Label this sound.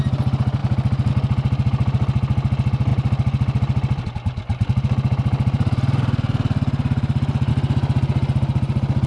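ATV engine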